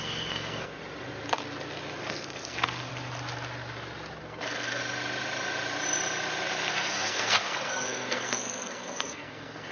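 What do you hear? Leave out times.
A car's engine idling as its tyre creeps slowly onto small objects, in several short clips.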